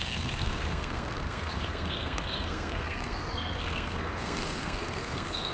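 Sausages frying over a wood fire, a steady sizzling hiss, with a few faint bird chirps over it.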